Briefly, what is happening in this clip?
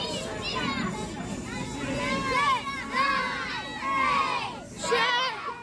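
Crowd of children shouting and cheering together.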